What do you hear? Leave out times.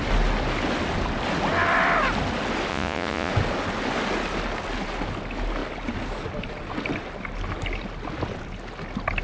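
Kayak paddle blades splashing in rhythm and water rushing along the hull during hard race paddling, with wind buffeting the deck-mounted camera's microphone.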